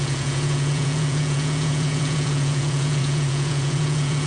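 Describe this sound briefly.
Jeep Wrangler YJ engine idling steadily at about 800 RPM, driving a converted Sanden AC compressor that supplies onboard air to fill a tire.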